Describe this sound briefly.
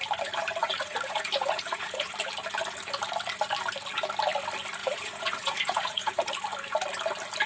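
Water pouring steadily from a pipe and splashing into a pool, a continuous gurgling and splashing.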